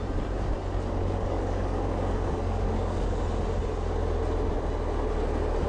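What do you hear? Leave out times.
Steady wind rush buffeting the microphone of a motorcyclist riding a BMW R1250 GS Adventure at expressway speed in strong wind, with the bike's engine and road noise blended underneath.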